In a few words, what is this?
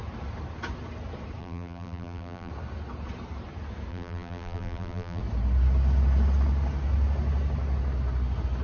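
road traffic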